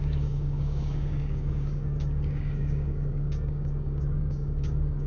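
Mercedes-Benz Sprinter 906 diesel engine idling with a steady low drone, heard from inside the cab. A few faint light clicks sound over it from about two seconds in.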